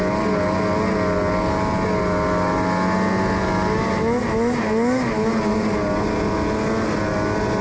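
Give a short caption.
Snowmobile engine running at high, sustained revs as the sled skims across open water.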